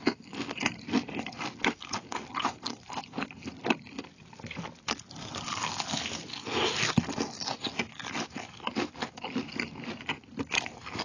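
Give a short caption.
Close-miked crunching and chewing of BBQ Golden Olive fried chicken: the crisp fried crust crackles with each bite, in a dense run of crunches with louder clusters as fresh bites are taken.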